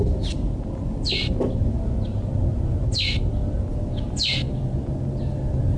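A bird chirping repeatedly, a short high call about every second and a half, over a faint steady low hum.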